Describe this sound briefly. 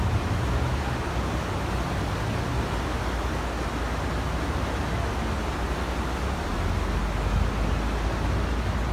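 Steady wash of city road traffic noise.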